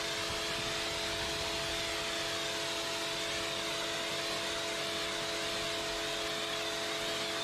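Kärcher K4 pressure washer running under load, its motor and pump giving a steady hum of several tones, while the fan-spray jet of water hisses against a stone patio tile.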